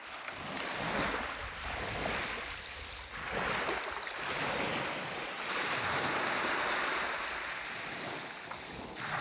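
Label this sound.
sea waves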